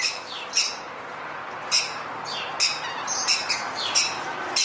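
A flock of rainbow lorikeets screeching close by: a run of short, shrill squawks, more than one a second, from birds perched on and around the listener.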